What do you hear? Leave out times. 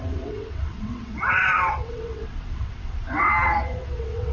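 Two cats facing off and yowling at each other.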